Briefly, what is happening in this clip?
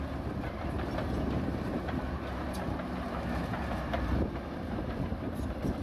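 Zoomlion ZD160S-3 crawler bulldozer working: its diesel engine runs steadily under a scattered clatter from its steel tracks.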